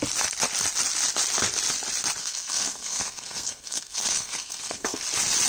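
Plastic bubble wrap crinkling and crackling without pause as a bubble-wrapped package is handled, cut into with scissors and pulled open.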